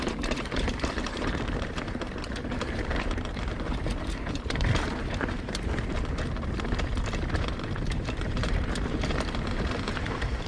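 Mountain bike riding down a dirt singletrack trail: a steady low rumble with frequent short clicks and rattles as the bike rolls over roots and rocks.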